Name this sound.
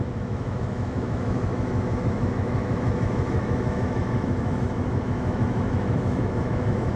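ferry engine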